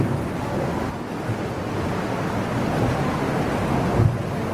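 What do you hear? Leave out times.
Sea waves washing around a small boat, with wind rushing over the microphone: a steady loud rush broken by a few low thumps.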